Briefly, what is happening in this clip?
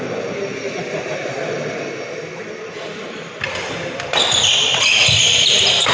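Badminton rally in a large indoor hall.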